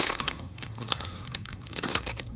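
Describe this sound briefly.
A trading-card booster pack wrapper being torn open and crinkled by hand.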